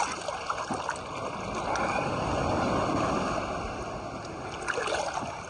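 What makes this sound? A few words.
water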